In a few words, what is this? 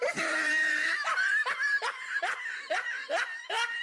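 laughter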